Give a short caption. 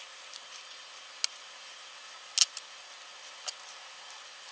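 Scattered small clicks and taps of hard mould parts and a metal hex key being handled and fitted together.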